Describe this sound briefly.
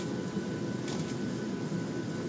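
Cabin noise of a Boeing 737-700 taxiing, heard inside from a window seat over the wing: its CFM56-7 jet engines at idle give a steady low rumble.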